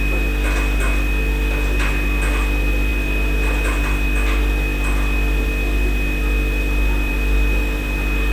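Steady electrical hum with a thin constant high tone above it, and a few faint soft clicks.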